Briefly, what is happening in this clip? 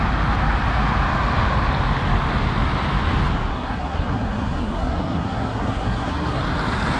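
A Vityaz-M low-floor tram pulling away from the stop.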